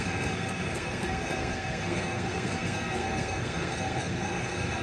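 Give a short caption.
A steady machine hum with a low rumble and several held tones, unchanged throughout, with faint regular ticking high above it.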